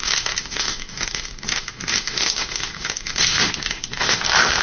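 A foil trading-card pack wrapper crinkling and tearing as it is ripped open by hand, with a burst of louder crackling about four and a half seconds in.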